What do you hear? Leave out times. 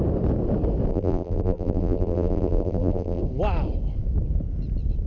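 Strong wind buffeting the camera microphone: a loud, steady low rumble.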